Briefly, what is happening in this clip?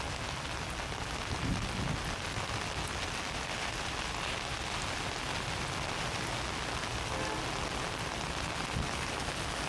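Heavy rain hissing steadily.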